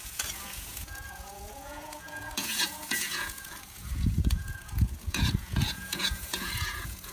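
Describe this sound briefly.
Metal spatula scraping and clattering in a hot iron wok as stir-fried greens are scooped out onto a plate, with the wok still sizzling.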